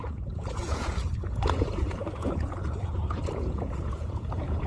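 Water trickling and lapping against a kayak hull as it is towed along, with many small splashes over a steady low rumble.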